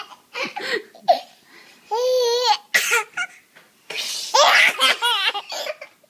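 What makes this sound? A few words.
baby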